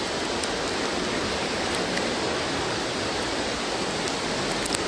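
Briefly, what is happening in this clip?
Steady rushing of fast-flowing floodwater running over a road, mixed with rain and light ticks of drops.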